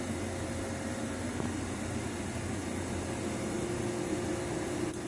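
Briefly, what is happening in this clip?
Steady machinery hum from a powered-up Doosan HP 4000 II horizontal machining center, with stretches of high hiss and a few brief dips in level.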